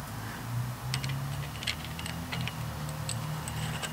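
Worm-drive hose clamp on an aluminium antenna tube being tightened with a screwdriver: irregular small clicks as the screw turns, over a low steady hum.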